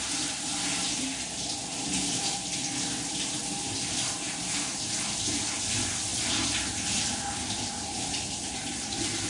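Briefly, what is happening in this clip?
Handheld shower head running, its spray hitting a dog's wet coat: a steady rush of water with small changes as the spray moves.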